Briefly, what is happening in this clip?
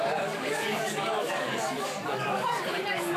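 Indistinct chatter of many people talking at once in a crowded room, with no single voice standing out.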